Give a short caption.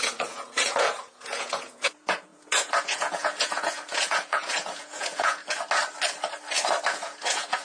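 Hands mixing egg yolk into soft brioche dough in a glass mixing bowl, making a run of irregular clicks and knocks as the bowl shifts and rattles on the wooden board.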